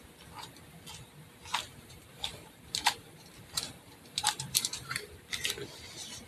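A metal ice cream scoop being worked on a tabletop as it shapes and releases a scoop of spackle: faint, irregular clicks and taps, a dozen or so, a little louder around the middle.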